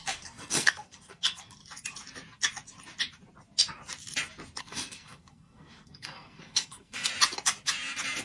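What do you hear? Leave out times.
Close-up eating sounds: a man chewing meat with his mouth open, with many short wet smacks and mouth clicks and audible breaths between bites.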